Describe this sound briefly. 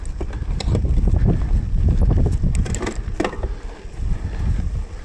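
Mountain bike being ridden along a dirt trail: a gusty low rumble of wind and ground noise.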